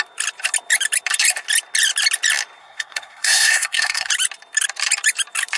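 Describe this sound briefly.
Short, irregular rubs, clicks and scrapes of a 2x4 and a tape measure being handled on a miter saw table, with the saw arm being moved; the saw motor is not heard running.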